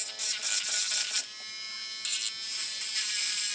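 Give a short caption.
ORIA mini rotary tool whining at high speed as its small bit grinds on metal battery contacts, running in several spells with short stops between.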